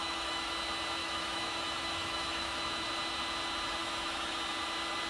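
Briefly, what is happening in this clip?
Electric heat gun running steadily on its full setting: its fan blowing with a constant hum tone and a few higher whining tones.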